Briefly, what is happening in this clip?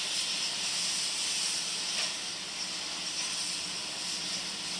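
Narrow-gauge steam locomotive.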